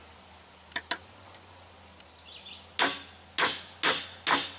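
Small sledge hammer striking steel on an air conditioner fan motor's shaft assembly: two light taps about a second in, then five sharp ringing metal blows about two a second from about three seconds in. The part is seized on very tight and is just starting to move under the blows.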